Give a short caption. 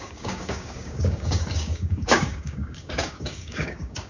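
Kittens' paws and claws tapping and clicking on a hardwood floor in an irregular patter.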